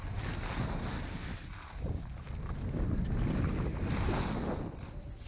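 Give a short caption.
Wind buffeting the microphone of a moving skier.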